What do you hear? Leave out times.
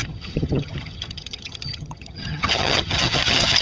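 Wind rumbling on the microphone with a few small knocks.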